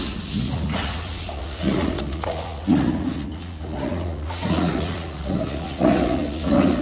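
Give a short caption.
Young gorillas wrestling in play, with dull thumps of bodies bumping and low gorilla vocal sounds, over a steady low hum.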